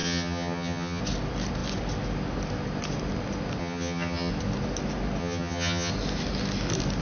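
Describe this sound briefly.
A sheet of origami paper being folded and creased by hand, rustling and crackling in short, scattered bursts.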